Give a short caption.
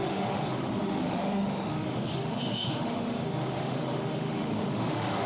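Loud amplified noise from calculators pushed against spinning electric fans.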